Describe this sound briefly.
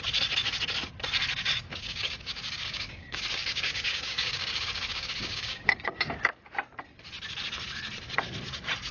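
A hand-held abrasive pad rubbed back and forth over bare cast aluminium brackets, a steady scratchy scrubbing that scuffs the metal before spray painting.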